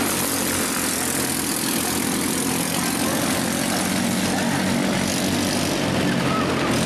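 Several quarter midget race cars' small single-cylinder engines running steadily at racing speed as the pack laps the track.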